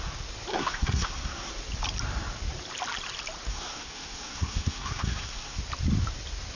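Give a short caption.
Inflatable kayak being paddled: irregular splashes and drips from the paddle strokes, with low thuds against the hull.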